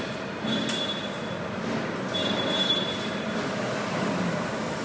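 Electro-hydraulic meat stuffer running steadily as its motor-pump drives the piston, pushing mince through a 25-nozzle portioner. A faint high whine comes and goes over the running noise.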